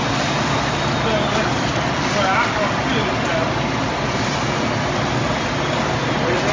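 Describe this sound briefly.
Several people talking in the background over a steady low hum, in live outdoor sound.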